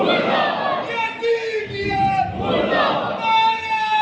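A man's voice calls out a long held, falling line, and a large crowd of men answers with a loud shout in unison, twice: a call-and-response slogan chant.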